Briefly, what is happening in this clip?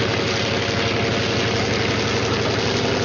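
Double-headed train of a DA-class diesel-electric locomotive and a Ja-class steam locomotive working past: the diesel's steady engine drone under a broad rushing hiss.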